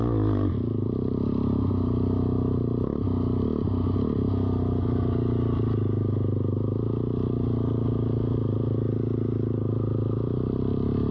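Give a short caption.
ATV engine running steadily while the quad is ridden.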